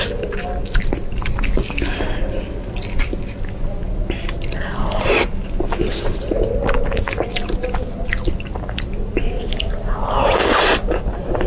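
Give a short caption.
Close-miked mouth sounds of eating a soft, creamy yellow dessert from a spoon: wet chewing, lip smacks and small clicks throughout.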